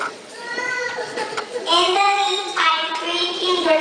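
Young children singing, their voices held on long steady notes, with a short pause in the first second and louder singing from about two seconds in.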